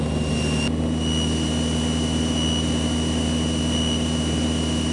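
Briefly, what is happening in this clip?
Cessna 162 Skycatcher's Continental O-200 engine and propeller droning steadily in cruise flight, heard from inside the cockpit.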